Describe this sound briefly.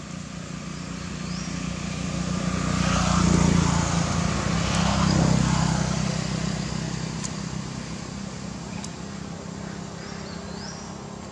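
A motor vehicle passing by.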